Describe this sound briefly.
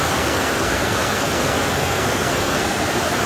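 A waterfall rushing steadily, its water cascading down a rock face in a continuous even roar of spray and falling water.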